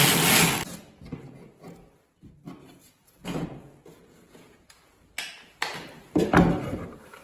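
A Bosch cordless drill running as it backs a screw out of a wooden hold-down bar, stopping about a second in. Then a few short scrapes and knocks as a wooden board is shifted on the CNC machine's spoilboard.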